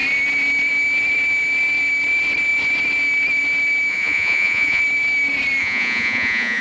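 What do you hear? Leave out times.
Wind-tunnel blower starting up.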